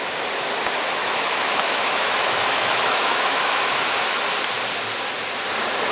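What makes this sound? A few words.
ocean waves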